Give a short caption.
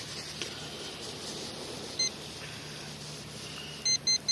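Metal-detecting pinpointer probing the sand beeps faintly: one short beep.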